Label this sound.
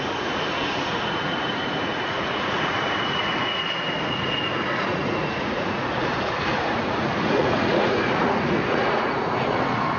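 airplane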